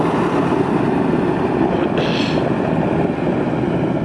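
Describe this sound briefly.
LM 840 wheel loader's diesel engine running under load as the machine works snow with its bucket.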